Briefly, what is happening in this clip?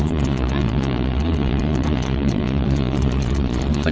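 Steady low rumble of a car's engine and tyres on a rough asphalt road, heard from inside the moving car's cabin.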